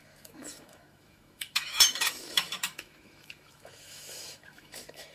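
Close-up eating sounds: a metal fork clinking and scraping on a plate, and instant noodles being slurped, loudest about one and a half seconds in.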